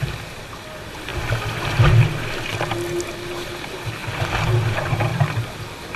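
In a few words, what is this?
wind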